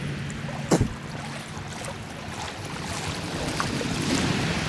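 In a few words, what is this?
stream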